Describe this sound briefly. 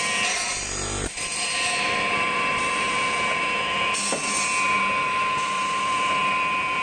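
Automatic aluminium profile cutting machine running.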